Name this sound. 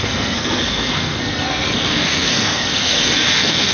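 freight train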